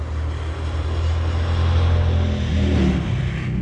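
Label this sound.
engine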